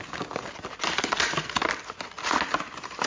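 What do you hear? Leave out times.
Clear plastic packaging on boxed dolls crinkling and tearing as it is handled and pulled off, in two long stretches of dense crackling.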